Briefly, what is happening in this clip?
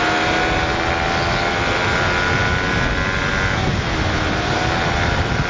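Suzuki Raider 150 FI's single-cylinder four-stroke engine pulling hard under acceleration, its pitch climbing.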